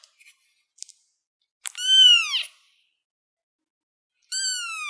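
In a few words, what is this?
cat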